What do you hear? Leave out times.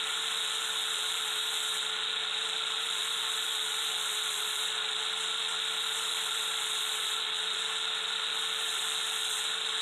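Electric angle grinder running steadily as a steel ratchet handle is held against its wheel.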